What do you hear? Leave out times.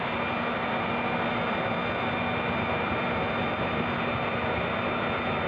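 Homemade turbojet built from a turbocharger running steadily: a loud, even rush of exhaust with a steady high whine from the spinning turbo over it.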